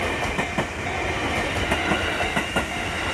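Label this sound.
level crossing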